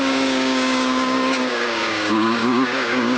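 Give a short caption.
Gas push lawn mower running steadily.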